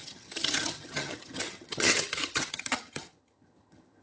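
Packing tape and plastic wrap on a cardboard box crinkling and tearing as they are pulled at by hand, in an irregular run of crackles that is loudest about two seconds in and stops a little after three seconds.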